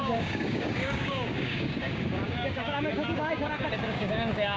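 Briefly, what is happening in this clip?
Men talking, with a steady hum of road traffic behind.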